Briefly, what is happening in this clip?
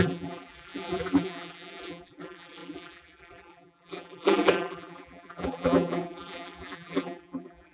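Scissors slitting packing tape on a cardboard box, with the scrape and rustle of the cardboard box being handled and turned on a table: irregular bursts of scraping and tearing.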